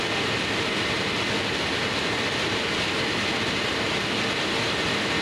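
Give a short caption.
Factory roller machine running, feeding a wide yellow sheet: a loud, steady mechanical noise with a constant mid-pitched hum and no breaks or knocks.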